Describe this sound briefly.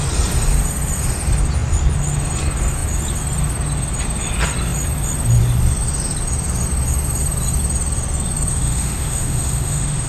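Insects, likely crickets, chirping in fast, even pulse trains high in pitch.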